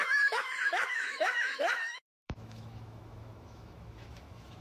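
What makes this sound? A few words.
laughter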